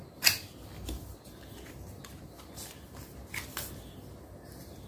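Cardboard packaging being handled and opened by hand: card rustling and sliding, with a few sharp scrapes or taps. The loudest comes about half a second in, others about a second in and again near four seconds.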